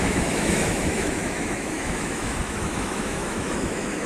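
Steady rush of waves washing on the shore, with wind on the microphone.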